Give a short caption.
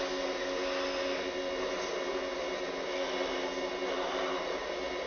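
Steady machine hum in a small room, holding several tones at once.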